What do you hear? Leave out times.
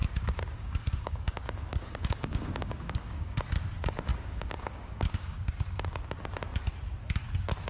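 Aerial fireworks display.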